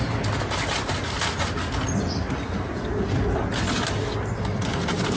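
A pigeon or dove cooing softly a few times over a steady low hum, with faint rustling as wood shavings are poured into a paper bag.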